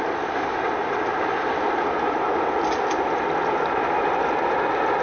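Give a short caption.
SBB A 3/5 steam locomotive and its carriages running past, a steady rumble of exhaust and wheels that grows louder as the train comes nearer.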